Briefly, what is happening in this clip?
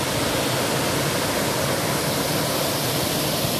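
Waterfall on a small creek, water pouring over a stepped rock ledge: a steady, even rush of falling water.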